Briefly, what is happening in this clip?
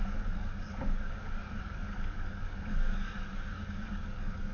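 Wind buffeting the microphone and water rushing along the hull of a sailboat under way, a steady rumble with no clear breaks.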